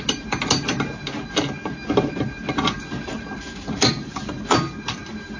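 Metal latch and bracket parts of a Zebra ZT410-series label printer clicking and knocking as they are handled, with two sharper clacks about three and a half and four and a half seconds in. A faint steady tone sits underneath.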